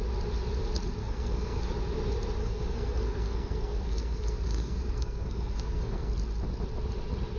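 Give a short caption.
Wind rushing over a GoPro's microphone on a racing bicycle, a steady deep rumble with faint tyre and drivetrain noise and a few sharp clicks here and there.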